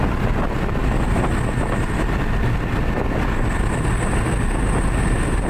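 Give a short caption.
Steady cabin noise of a loaded Suzuki New Carry pickup at motorway speed: engine drone, tyre and wind noise heavy in the lows.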